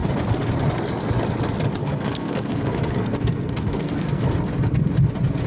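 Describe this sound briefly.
Hail and rain pelting the roof and windows of a car, heard from inside the cabin as a dense, steady patter of small hits.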